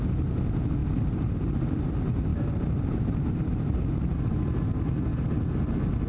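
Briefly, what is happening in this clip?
Steady cabin noise inside a Boeing 747-400 climbing after takeoff: an even, deep rush from its four jet engines and the air streaming past the fuselage, with faint whining tones that come and go.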